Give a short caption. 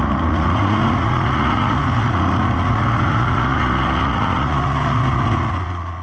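LS1 5.7 L V8 engine running steadily, its serpentine belt driven over a newly fitted Katech billet solid belt tensioner, with no belt misalignment found.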